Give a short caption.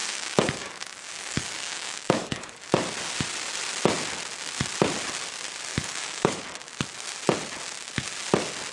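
Pyro Demon 'Zombie Slayer' 500 g firework cake firing.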